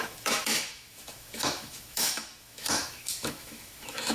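Plastic clicks as a plastic spatula pries at a BMW M4's chrome fender side grill and works its retaining clips loose: a series of irregular, sharp clicks.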